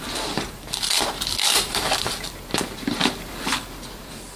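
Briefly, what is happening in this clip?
Hook-and-loop side-pocket flap of a canvas camera bag being handled open and shut: a string of short rasping rips and fabric rustles.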